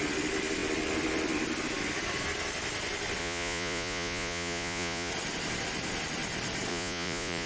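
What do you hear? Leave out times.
400cc two-stroke motorcycle engine running on a test stand, its speed shifting a little as the carburettor is being set by hand.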